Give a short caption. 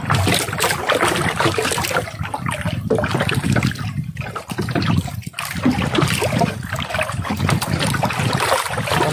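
Water slapping against the hull of a small outrigger boat, with wind buffeting the microphone in uneven gusts.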